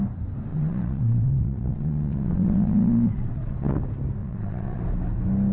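Twin-turbo Nissan 350Z's V6 engine, with a straight-through true-dual exhaust, pulling hard through an autocross course: the engine note rises under throttle, dips between corners, climbs for over a second, then drops back. A single sharp knock comes about three and a half seconds in.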